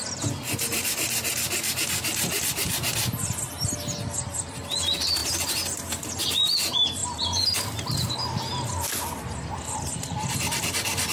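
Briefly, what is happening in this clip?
Hand pruning saw cutting through magnolia branches in several spells of quick back-and-forth strokes. Small birds chirp briefly between the spells.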